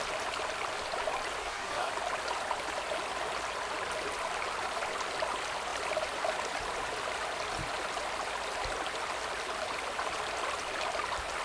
Soundscapes > Nature
Bachlauf Sound 3
Ein Bachlauf in Mecklemburgvorpommern Deutschland. Aufgenommen mit Tascam. A stream in Mecklenburg-Western Pomerania, Germany. Recorded with Tascam.
river, water, flowing, stream, flow